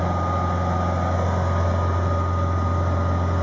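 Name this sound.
road roller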